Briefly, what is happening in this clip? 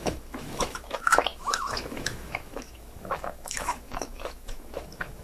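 Close-up chewing and biting of crispy fried snacks, dense irregular crunches.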